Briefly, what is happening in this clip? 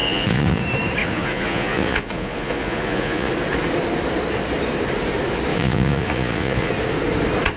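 Aerial firework shells bursting: four sharp bangs.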